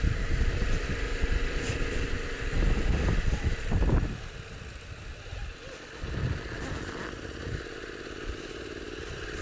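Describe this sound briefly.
Yamaha Ténéré 700's parallel-twin engine running as the bike is ridden along a dirt track, the engine note rising and falling with the throttle.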